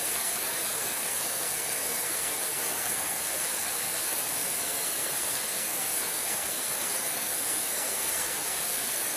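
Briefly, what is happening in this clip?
Steady night-time forest ambience: an even rushing noise with a constant high hiss on top.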